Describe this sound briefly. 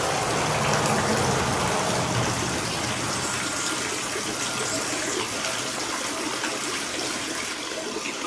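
A raptor calling overhead.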